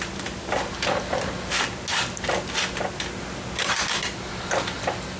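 A fork scraping and tapping as a chicken and leek topping is spread over naan bread, with rustles of the parchment paper underneath: quiet, irregular scrapes, bunched a little after the middle.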